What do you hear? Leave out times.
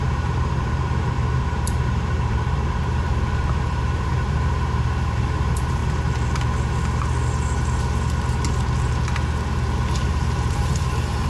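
Kitchen range hood exhaust fan running steadily with a low hum, with a few light clicks of utensils against the pan.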